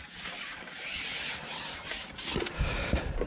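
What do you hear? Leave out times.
Rustling and rubbing noise of close handling.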